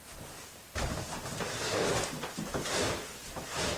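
Handling noises of someone settling in at an upright piano: a knock about a second in, then three short rustling scrapes, with no piano notes played.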